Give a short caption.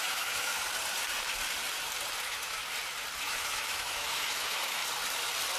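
Lionel 675 O-gauge toy steam locomotive running around tinplate track, a steady mechanical whirr and rattle of its motor, gears and wheels.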